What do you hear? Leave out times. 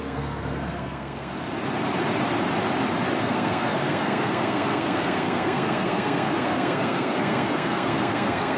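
Stream water rushing over rocks.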